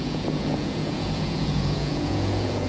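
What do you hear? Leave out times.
A steady low motor drone with a rushing hiss over it, its pitch shifting slightly.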